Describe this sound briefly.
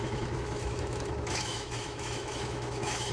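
Ridgid K60 sectional drain-cleaning machine running steadily, its electric motor spinning the cable as it is fed into a clogged kitchen branch line.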